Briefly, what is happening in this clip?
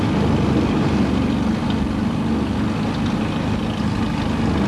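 Small boat's engine running steadily at low speed.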